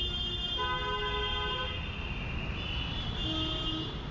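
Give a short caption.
Busy city road traffic.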